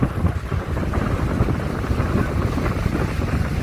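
Strong wind blowing across the microphone: a continuous, uneven low noise.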